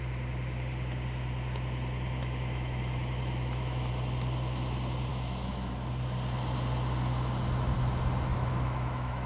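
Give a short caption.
Idling truck engine.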